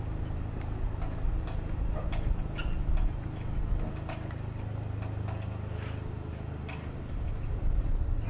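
Vanderhall Venice roadster's 1.5-litre turbocharged four-cylinder engine idling steadily, with a series of sharp clicks over it. It swells louder near the end as the car pulls away at low speed.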